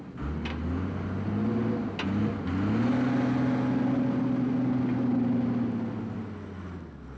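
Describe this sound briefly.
Diesel engine of a forestry skidder hauling logs.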